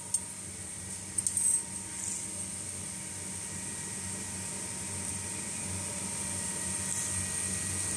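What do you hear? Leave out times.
Steady hum of an automatic flat-wire ring making and butt welding machine running.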